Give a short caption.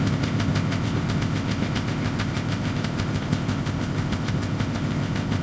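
1973 Kawasaki H1 500's air-cooled three-cylinder two-stroke engine idling steadily, just after a cold start.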